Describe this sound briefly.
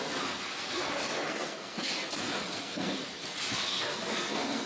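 Industrial machinery running.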